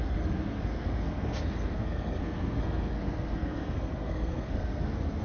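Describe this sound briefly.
Inside a moving city bus.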